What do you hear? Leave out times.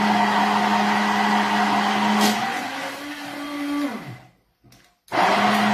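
Hand-held immersion blender running in a mug, whipping egg and oil into homemade mayonnaise: a loud, steady motor whine.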